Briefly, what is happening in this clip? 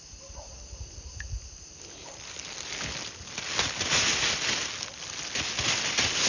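Insects trilling steadily in the background.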